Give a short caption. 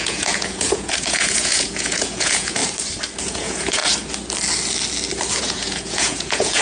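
Packaging being crinkled and torn open by hand.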